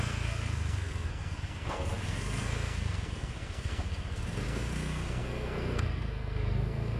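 Motorbike engine running at low, steady speed, with a heavy wind rumble on the microphone.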